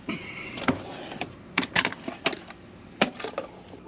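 A run of short, sharp clicks and knocks from things being handled and set down, with a man clearing his throat about a second in.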